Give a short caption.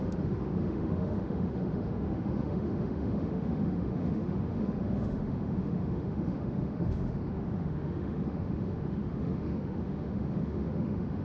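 Steady road and tyre noise of a car driving at highway speed, an even rumble with a few faint clicks.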